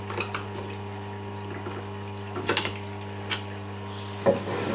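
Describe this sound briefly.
Tormek T-8 wet grinder running with a steady electric-motor hum, its stone turning through the water trough.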